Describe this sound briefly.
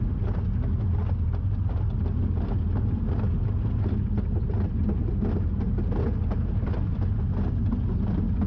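Narrow-gauge 2-6-2 steam tank locomotive running along the line, heard from the footplate. The engine working and the wheels on the rails make a loud, steady rumble with a dense run of clicks and knocks.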